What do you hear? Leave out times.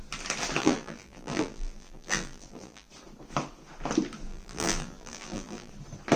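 Plastic vacuum storage bag crinkling and rustling with irregular thumps as a compressed mattress inside it is pressed down and rolled up by hand.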